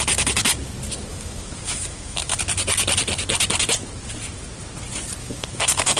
Filing Acrylic Nails
Me filing my acrylic nails with a heavy duty file.
Sounds kind of cool. No credit ever required.
Filing, scratching, rasp